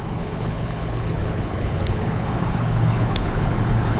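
Steady low rumble of motor traffic that grows gradually louder, with a few faint clicks.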